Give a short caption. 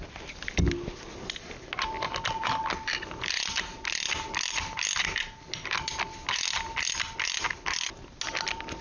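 Socket ratchet wrench clicking in quick runs as the rotor bolts of a stainless steel lobe pump are backed off, with a few dull knocks in between.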